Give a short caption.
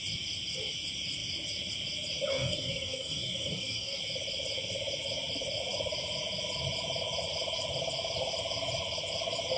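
Night chorus of crickets, a steady high-pitched trilling with a fast pulse.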